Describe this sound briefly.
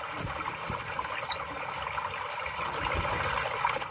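Kolibri ninja sunbird singing.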